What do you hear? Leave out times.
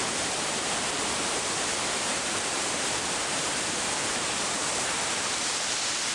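Small waterfall rushing steadily over rock into a pool: a loud, even rush of falling water.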